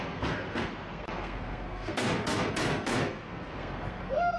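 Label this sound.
chain gun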